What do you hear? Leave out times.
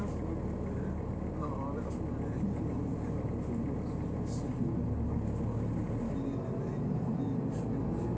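Inside a 2012 Gillig Low Floor 40-foot transit bus under way: the engine and drivetrain give a steady low drone.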